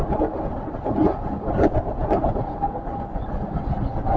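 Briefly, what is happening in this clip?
Osaka Metro 400 series subway train running through a tunnel, heard from inside just behind the cab: a steady rumble of wheels on rail with a held whine and scattered short clicks.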